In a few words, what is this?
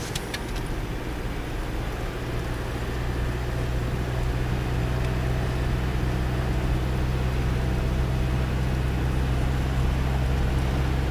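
car interior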